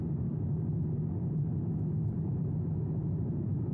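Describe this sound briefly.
Cabin noise of a jet airliner in cruise, heard from a window seat: a loud, steady, low drone of engines and airflow.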